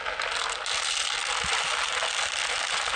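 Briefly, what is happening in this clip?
Roasted coffee beans poured and rattled in a glass bowl.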